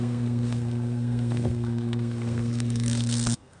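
A small boat motor running steadily: a low, even hum that stops abruptly near the end.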